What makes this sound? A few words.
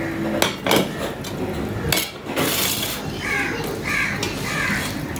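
dishes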